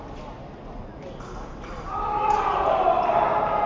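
Fencers' footwork knocking on the piste: a few sharp stamps in the first half. From about halfway, loud shouting voices fill the hall.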